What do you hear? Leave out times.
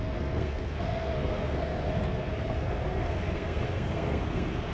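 Steady rumble of a moving vehicle, with wind on the microphone.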